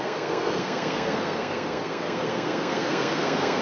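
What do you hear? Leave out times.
Typhoon Jebi's storm wind and heavy rain: a dense, steady rush that swells and eases several times as gusts come through.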